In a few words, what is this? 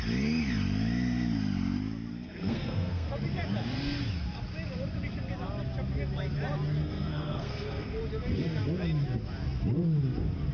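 motorcycle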